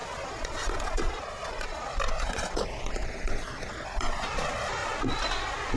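Spoon clicking against a plate a few separate times. From about four and a half seconds in, a steady low thudding starts, about twice a second.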